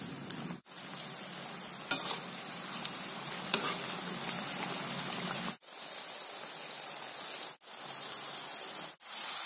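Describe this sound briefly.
Strips of raw jackfruit sizzling as they deep-fry in hot groundnut oil, a steady crackling hiss broken by several abrupt cuts.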